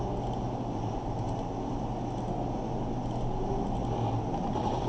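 Steady low hum and background noise of a room and microphone, with a few faint clicks.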